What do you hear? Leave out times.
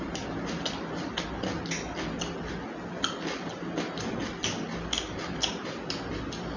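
Close-miked eating sounds: a man chewing chicken curry and rice by hand, with irregular sharp wet clicks and smacks of the mouth and fingers, over a faint steady high-pitched whine.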